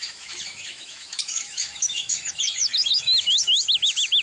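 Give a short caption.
A flock of budgerigars chattering and warbling: a dense stream of quick chirps and fast rising-and-falling trills, broken by brief lulls.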